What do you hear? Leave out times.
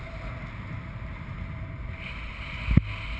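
Wind rushing over a helmet camera's microphone during a parachute descent, with a steady drone from the smoke-trailing Pitts aerobatic biplane circling nearby. A few brief low gusts buffet the microphone.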